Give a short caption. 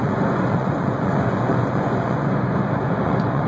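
Steady road and engine noise of a car driving at highway speed, heard from inside the car.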